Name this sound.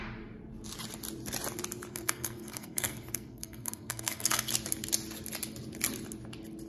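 trading cards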